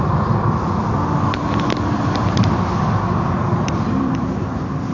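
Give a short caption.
Automatic car wash machinery running, its blue cloth strips spinning under the overhead frame: a steady mechanical rumble.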